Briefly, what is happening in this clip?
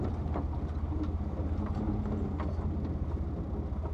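Off-road utility vehicle crawling over a rough dirt trail: a steady low engine rumble, with body rattles and scattered short knocks as it jolts over the ruts.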